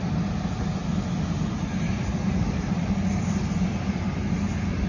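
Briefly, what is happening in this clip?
Union Pacific passenger cars rolling slowly past, their steel wheels rumbling on the rails.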